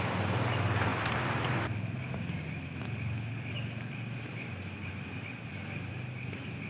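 A cricket chirping steadily, one short high chirp about every two-thirds of a second. It sits over a faint hiss that drops away about two seconds in.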